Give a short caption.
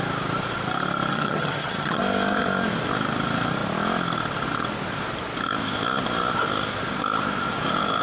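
Dirt bike engines revving, rising and falling in pitch several times.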